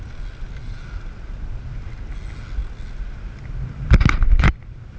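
Wind buffeting the microphone as a steady low rumble, broken about four seconds in by a quick run of four or five loud, sharp knocks within half a second.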